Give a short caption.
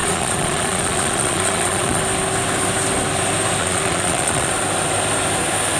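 WD102 Pro rice combine harvester running steadily while harvesting rice: a loud, even mechanical din from its engine and threshing gear, with a steady high whine.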